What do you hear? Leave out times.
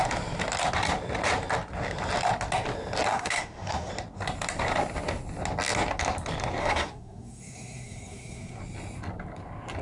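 Small plastic S.H.Figuarts spare hands being handled and set down on a table: a few scattered light clicks.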